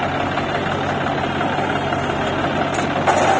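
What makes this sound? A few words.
diesel engine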